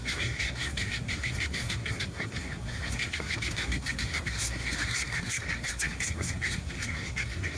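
Felt-tip marker scribbling quickly back and forth on paper while colouring in: faint, rapid scratchy strokes.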